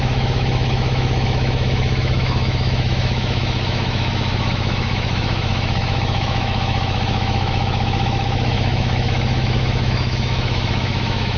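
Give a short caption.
Bandsaw mill running steadily: its drive and spinning band blade make a constant low drone that does not change.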